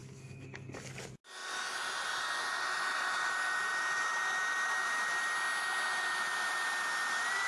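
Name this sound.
vacuum cleaner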